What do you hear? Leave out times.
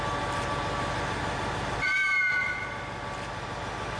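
Steady hum of a train standing at a railway station.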